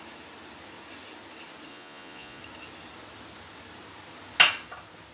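Ground sugar tipped and tapped out of a bowl into a pan, with faint rubbing and scraping. A single sharp knock about four and a half seconds in.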